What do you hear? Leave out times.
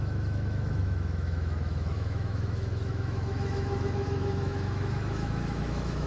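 Small engine of a home-built mini jeep running steadily as it drives along the road.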